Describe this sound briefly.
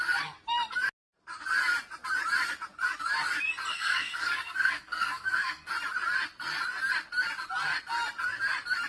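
Guineafowl calling in a flock.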